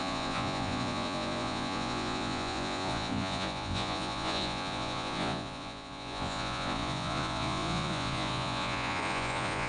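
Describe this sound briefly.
Iveco Acco side-loader garbage truck's diesel engine running, revving up and down a couple of times, with air-brake hisses and several sharp clanks as its automated arm grabs and lifts a wheelie bin.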